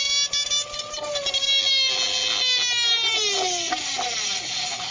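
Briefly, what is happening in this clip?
Rodin-coil double-pulse sphere motor whining as its magnet sphere spins, the pitch gliding up and down with the spin speed.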